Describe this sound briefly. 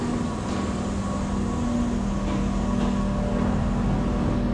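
Steady hum and drone of factory machinery in a plastic bucket plant, with scattered clicks and knocks of plastic parts being handled on a work table.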